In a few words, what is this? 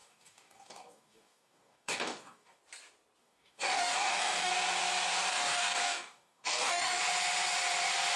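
kitchen appliance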